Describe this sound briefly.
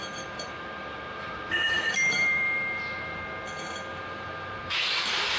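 Stainless steel tube clinking against a tiled floor as it is turned and handled.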